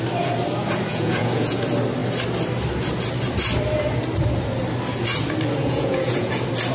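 Stiff card and paper being handled and cut by hand: a series of short, sharp clicks and rustles at irregular intervals, over a low steady hum.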